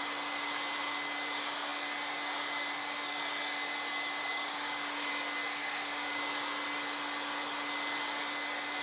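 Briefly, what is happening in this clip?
Handheld hair dryer running steadily on one setting, drying wet acrylic paint: a rush of air with a steady low motor hum and a thin high whine.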